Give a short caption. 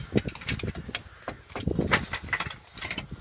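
Irregular knocks, clunks and rubbing as someone climbs down off a camper van roof, hands and feet bumping the metal frame and van body, mixed with handling noise from the phone recording it.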